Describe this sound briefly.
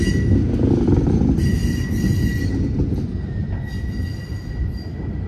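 Freight cars (boxcars and covered hoppers) rolling past close by.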